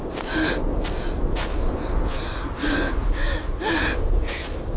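A woman gasping and panting heavily: short, strained breaths about every half second, from the exertion of carrying a child on her back, over a low rumble.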